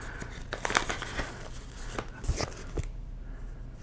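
Soft rustling and crinkling of a vinyl record's poly-lined sleeve as the LP is handled, a run of small rustles and clicks that dies away about three seconds in.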